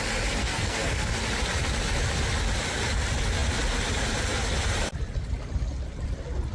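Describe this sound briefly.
Outdoor city street ambience dominated by road traffic noise.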